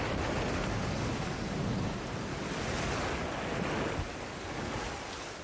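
Stormy sea: a steady rush of waves and wind in heavy rain, swelling a couple of times.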